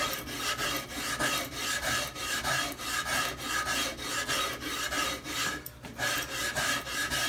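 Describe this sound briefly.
Sandpaper rubbing back and forth by hand on a basswood half hull model, in quick, even strokes.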